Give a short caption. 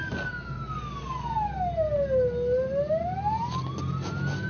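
Fire engine siren on a slow wail.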